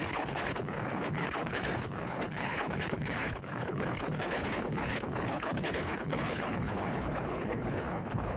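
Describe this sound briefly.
Night bombardment: artillery and shell explosions sound as a continuous loud rumble, with many sharp cracks of shots and bursts running through it.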